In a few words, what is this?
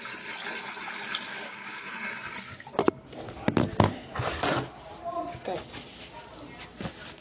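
water tap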